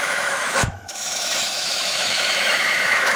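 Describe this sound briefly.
Turning tool cutting a spinning segmented wood blank on a lathe: a rough scraping hiss in repeated passes, broken by many short gaps as the tool comes off the wood. The lathe motor hums steadily underneath.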